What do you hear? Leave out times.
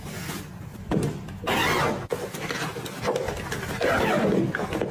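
Handling sounds of packing: cloth and plastic pouches rustling and rubbing as cables and hair tools are packed into a drawstring bag.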